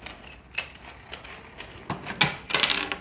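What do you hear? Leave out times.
Plastic toy tool pieces clicking and clattering as they are handled and shifted about in a cardboard box.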